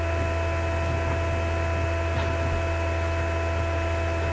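Steady low electrical hum with a few fixed higher tones over faint hiss: mains buzz picked up in the recording, with no other sound.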